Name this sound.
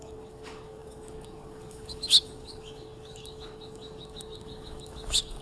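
songbirds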